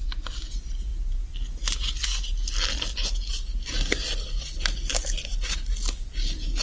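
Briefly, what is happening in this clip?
Alcohol cleaning pad crinkling and scratching as it is handled and rubbed over a Happy Hacking Keyboard Professional 2, with many small clicks.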